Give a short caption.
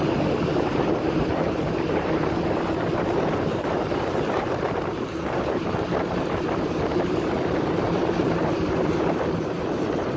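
Freightliner M2 garbage truck driving, heard from its rear riding step: the diesel engine runs steadily and tyres swish on wet pavement.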